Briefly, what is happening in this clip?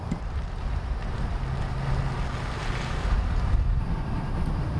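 Low, steady rumble of a vehicle engine running.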